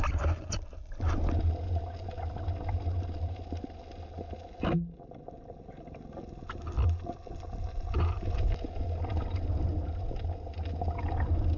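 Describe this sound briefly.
Muffled underwater sound through a diving camera's housing: water rushing and gurgling with repeated knocks and thumps as the diver handles the speargun and speared fish, over a steady low hum.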